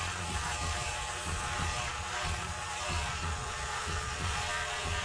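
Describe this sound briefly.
Dremel rotary tool running steadily with a small brush bit, scrubbing corrosion off the keypad contact pads of a water-damaged microphone circuit board.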